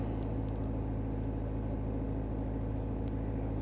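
An engine running steadily at a constant speed: a low, even hum that holds the same pitch throughout.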